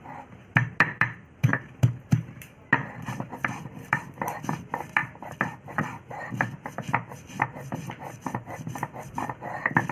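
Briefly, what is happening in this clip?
Stone roller of a sil-batta grinding stone worked back and forth on the flat stone slab, grinding wet masala paste.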